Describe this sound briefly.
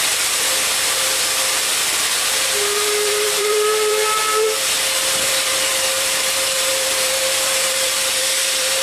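Steam locomotive letting off steam: a loud, steady hiss.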